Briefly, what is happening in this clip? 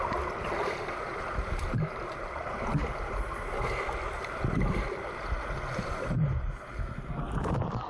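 Muffled rushing and gurgling of pool water and bubbles heard with the microphone underwater, with low thumps and surges as a child swims and kicks close by.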